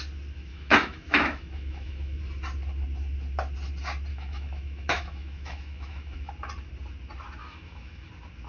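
A steady low hum that fades in the second half, with a few scattered clicks and knocks of small objects being handled.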